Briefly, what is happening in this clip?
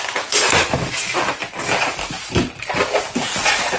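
Latex twisting balloon squeaking and rubbing under the hands as it is stretched and handled, with a few sharp clicks from the latex.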